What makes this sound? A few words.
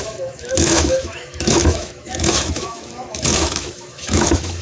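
knife chopping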